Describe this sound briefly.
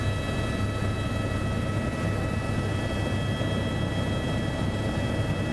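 Helicopter in flight, heard from inside the cabin: a steady low drone of engine and rotors with a constant high whine of several tones above it, unchanging throughout.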